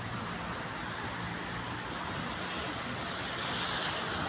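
Steady road traffic noise with a low, even engine hum underneath.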